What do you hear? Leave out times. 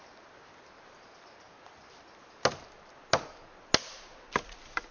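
Dead wooden branch being snapped by hand.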